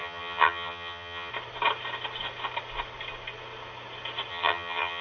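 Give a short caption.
Female barred owl cracking and crunching eggshell in her bill as she helps a hatching owlet get clear of the shell: irregular sharp cracks and clicks, sometimes two or three in quick succession.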